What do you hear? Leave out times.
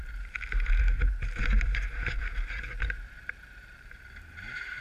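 Snowmobile engine pushing through deep powder.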